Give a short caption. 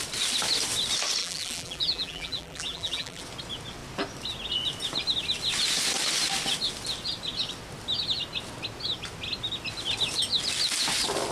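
Newborn chicks peeping without pause, a chorus of quick, high cheeps.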